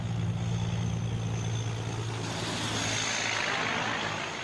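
Diesel semi truck driving past: a steady low engine drone, with tyre and road noise swelling as the trailer passes close about three seconds in, then easing.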